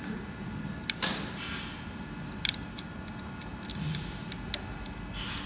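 Light metal clicks and scrapes as the steel blade of a 460/490 paper cutter and its fittings are handled during a blade change: a few sharp ticks at irregular moments over a steady low hum.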